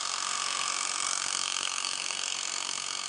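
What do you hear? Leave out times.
DCA ADPB280 cordless impact wrench, freshly repaired, being test-run on a bolt.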